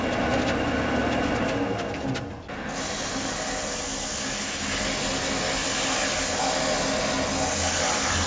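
Wood lathe running with a bowl of unha-de-boi wood and resin spinning on it. For about three seconds a hand-held tool rubs against the turning piece. After a brief drop, a steady, even hiss of rubbing on the spinning surface runs over the lathe's faint hum.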